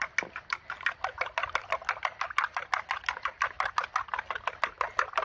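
Eggs being beaten by hand in a bowl: a fast, even run of clicking strokes, about five or six a second.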